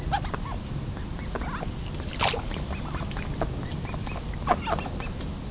The new duck pond, Reading, UK - The morning duck ritual
We recently got three lovely Khaki Campbell ducks - my favourite breed - and installed them in an enclosure with a pond and the duck house that my family bought me for my birthday. Now each morning starts with the nice ritual of opening up the duck house, cleaning their food bowl and replacing the food in it, cleaning their water dish and tidying up the straw in their duck house. While I do these simple care things for the ducks they flap and quack and make a noise, as they do not really enjoy human interference in their duck lives. I love the duck buddies already, and especially the wonderful sounds they bring into our lives. Hopefully one day soon there will also be some eggs...